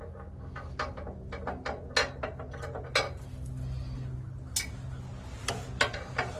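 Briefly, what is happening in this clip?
Irregular metallic clinks and clicks of mounting bolts and hand tools against the steel winch and its bracket while the winch is being bolted on by hand.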